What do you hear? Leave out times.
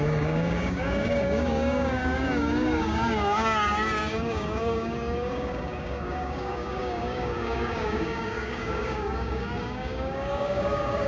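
Several 600cc mini sprint cars' motorcycle engines running at high revs around a dirt oval, their pitches wavering as they lap.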